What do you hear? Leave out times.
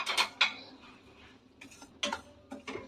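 Wooden spoon stirring dry spices in a stainless steel saucepan, scraping and knocking against the pan in several short strokes as the spices are lightly dry-roasted on a low flame.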